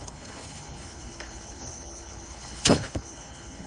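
A sharp knock about three seconds in, then a lighter one, from handling at the open car trunk, over a faint steady high-pitched whine.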